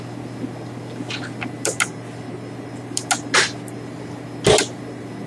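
A handful of faint, scattered clicks, some in quick pairs, over a low steady hum.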